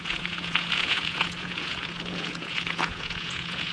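Bicycle rolling along, its tyres crackling and ticking irregularly over the road surface.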